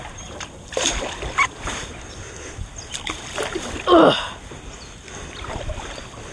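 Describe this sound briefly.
Canoe being paddled: paddle strokes and splashes in the water.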